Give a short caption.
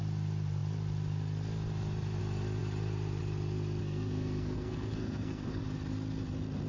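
600cc inline-four sportbike engine idling steadily after warm-up, with no revving.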